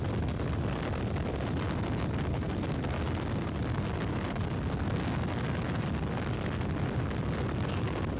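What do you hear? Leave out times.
Wind buffeting the microphone at an open window of a moving car, a steady heavy low rumble with no break, with the car's driving noise underneath.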